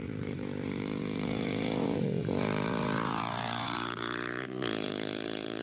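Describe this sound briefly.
125cc dirt bike engine revving hard as it is ridden, its pitch climbing and dropping again and again through the gear changes.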